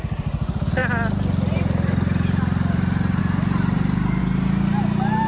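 A motor running steadily with a fast low pulse, cutting off suddenly at the end.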